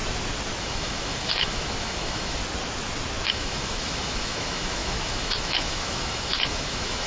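Computer mouse clicking over a steady hiss: a quick double click about one and a half seconds in, a single click midway, then two clicks and another quick double click near the end.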